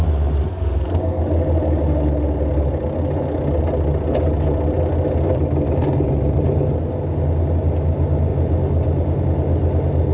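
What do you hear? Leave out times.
Diesel engine of a 1980 Massey Ferguson 230 tractor running steadily, with a low, evenly pulsing throb.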